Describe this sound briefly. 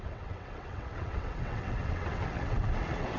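Steam-hauled passenger train approaching and growing louder until the locomotive passes beneath.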